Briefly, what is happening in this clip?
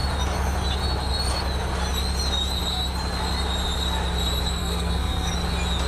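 Crawler bulldozer's diesel engine running steadily under load, with a continuous high squeal and clatter from its steel tracks.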